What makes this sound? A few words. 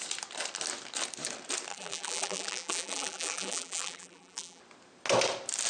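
plastic bag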